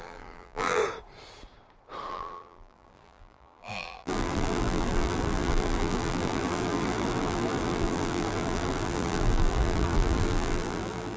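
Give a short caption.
A few short breathy vocal sounds.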